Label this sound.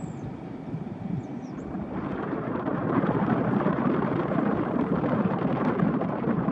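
wind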